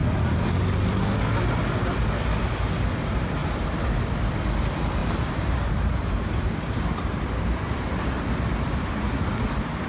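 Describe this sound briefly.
Road traffic on a busy city street.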